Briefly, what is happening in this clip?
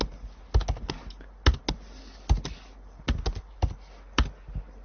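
Typing on a computer keyboard.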